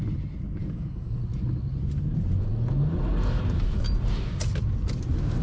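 BMW 335i's turbocharged straight-six being revved while the car is swung side to side in a manji drift on a wet road. The engine pitch climbs about two to two and a half seconds in, and a louder hiss of tyres and road noise follows. The driver takes it for too much throttle.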